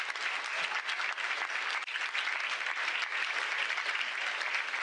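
Audience applause: many people clapping together in a dense, steady patter.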